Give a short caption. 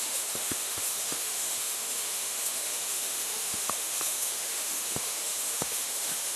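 Sudden rain shower falling steadily on tree leaves and a paved path, an even hiss dotted with scattered louder drops striking close by.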